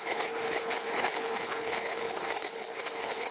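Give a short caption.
Stick-welding arc from a 7018 rod on half-inch steel plate.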